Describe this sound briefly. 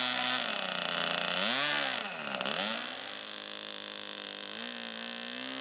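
SC 25 two-stroke glow engine of a model airplane running at high revs, very loud close up.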